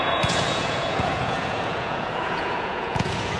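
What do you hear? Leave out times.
Volleyball rally in a large indoor hall.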